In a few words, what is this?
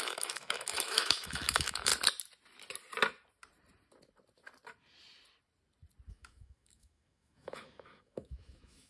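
plastic packaging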